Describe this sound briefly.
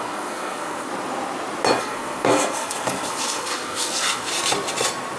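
Small metal nails set down on a hard tabletop.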